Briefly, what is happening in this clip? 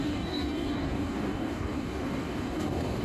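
New York City Subway train running through the station with a steady rumble and motor hum.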